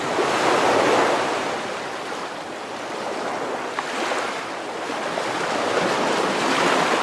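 Soft surf noise like waves washing on a shore, swelling about half a second in, ebbing away, then swelling again near the end, with one faint tick about three and a half seconds in.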